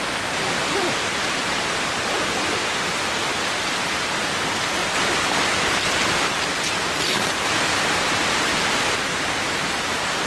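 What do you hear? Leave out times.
Steady, even rushing hiss of outdoor ambience.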